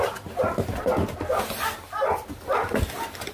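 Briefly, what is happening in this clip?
Four-week-old puppies squabbling over a piece of raw meat, making many short whines and small growls between bouts of chewing. Scattered clicks and scuffles run through it.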